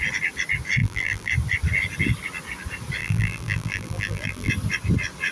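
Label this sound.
bird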